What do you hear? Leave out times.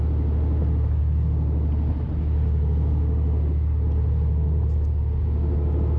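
Boat engine running steadily at speed, a loud low drone, with water rushing in the wake behind the stern.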